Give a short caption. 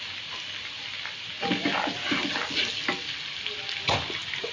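Minced garlic sizzling in hot oil in a non-stick wok, stirred with a plastic spatula.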